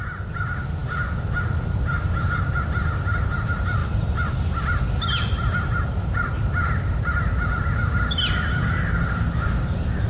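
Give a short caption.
Woodland sound: crows cawing, with other short bird calls, over a steady pulsing drone and a low rumble.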